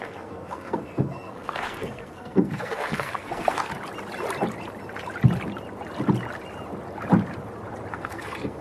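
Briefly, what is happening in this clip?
Small waves lapping against the hull of a floating amphibian plane, with irregular slaps and light knocks of water on the hull; the engine is off.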